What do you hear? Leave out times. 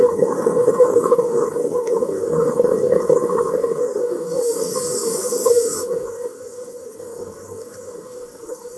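A scuba diver's regulator breathing, heard underwater through the camera's housing.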